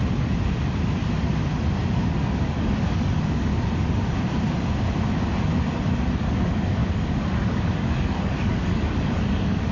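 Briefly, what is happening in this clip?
Freight cars of a passing BNSF freight train rolling by on the rails, a steady, unbroken rolling noise.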